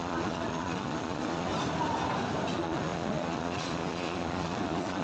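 Steady rushing background noise of a commercial kitchen's cooking range and extraction hood, with a few short clinks and scrapes of a metal ladle stirring curry in a large steel pan.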